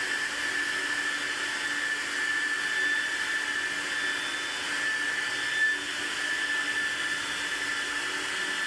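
Electric air pump running steadily with a high whine, blowing air into an inflatable pool. There is a brief bump about five and a half seconds in.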